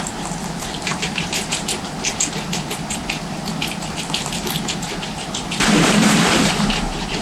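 Guinea pigs munching leafy greens and cucumber: a faint run of small crunching clicks. About five and a half seconds in comes a louder rustle lasting about a second.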